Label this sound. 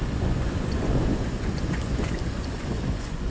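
wind noise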